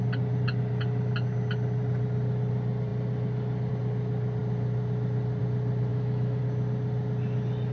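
Alfa Romeo 4C's 1750 turbocharged four-cylinder engine idling steadily, heard from inside the cabin. Over it the hazard-warning flasher ticks about three times a second, then stops about one and a half seconds in.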